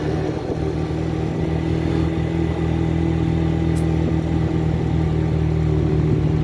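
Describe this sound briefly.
Motorcycle engine running as the bike rides along.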